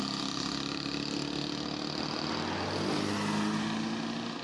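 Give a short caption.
Old motorcycles and a vintage truck driving past one after another, their engines swelling as each goes by.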